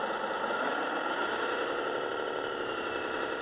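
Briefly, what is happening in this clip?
Engine sound of a radio-controlled model truck, heard from on board.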